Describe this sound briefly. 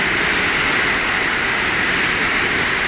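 JR electric commuter train passing the platform at speed on the far tracks without stopping.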